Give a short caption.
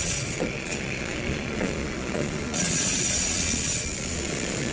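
Freight train of boxcars running on a curve, heard from on board: a steady rumble with frequent clicks of wheels over rail joints and stretches of high wheel squeal that come and go.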